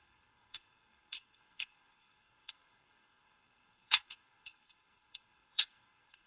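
Small, sharp metallic clicks and ticks, about a dozen at irregular intervals, from a small screwdriver working at the back of a brass Corbin Russwin lock cylinder while the lock is taken apart. The sharpest click comes about four seconds in.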